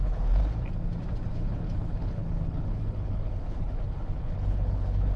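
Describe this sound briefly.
Peterbilt 379 semi truck's diesel engine running steadily at highway speed, heard from inside the cab with road and wind noise.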